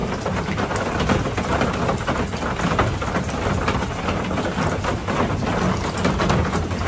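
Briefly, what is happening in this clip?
Light rain pattering with a dove cooing, and occasional knocks of a wooden spoon stirring thick rice soup in an aluminium pot.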